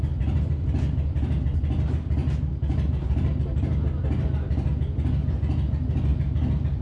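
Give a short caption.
Cruiser motorcycle engine idling steadily with a loud, even pulse.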